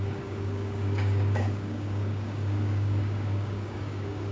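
Steady low machine hum over a faint sizzle of whole spices (bay leaf, cinnamon, cloves, peppercorns) frying in oil in a kadai, with two light clicks about one and a half seconds in.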